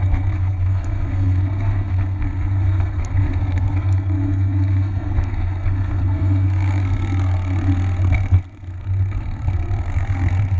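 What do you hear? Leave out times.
Steady low rumble of wind buffeting and knobby fat-bike tyres rolling on pavement, picked up by a camera mounted on the moving bicycle, with scattered light clicks and rattles from bumps.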